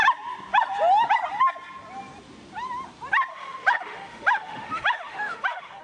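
Small dog barking excitedly over and over, short high yips about two to three a second, with a brief lull a little after two seconds in.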